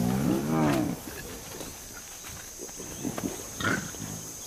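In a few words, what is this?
lion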